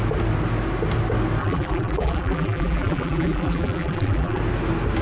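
Marker pen writing on a whiteboard: light scratches and small ticks of the tip on the board, with one sharper tap about two seconds in.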